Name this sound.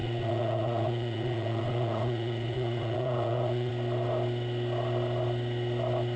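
lathe filing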